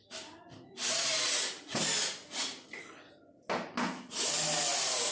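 Power drill running in several bursts while screws are driven into a chair frame: a burst of nearly a second, two short ones, and another long one near the end, whose motor whine drops in pitch.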